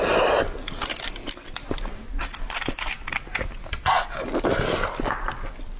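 Close-miked mouth sounds of eating beef bone marrow: wet sucking and smacking with many quick clicks.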